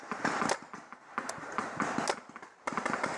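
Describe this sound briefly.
Paintball markers firing.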